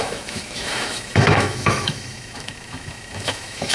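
Workshop handling noises from a lawnmower transmission case being worked with a rag on a wooden bench: a sharp knock about one and a half seconds in, a smaller one half a second later, and a few light taps near the end.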